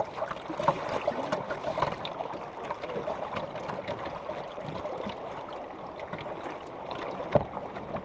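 River water gurgling and splashing against a canoe hull as it is paddled downstream, with small splashes from the paddle.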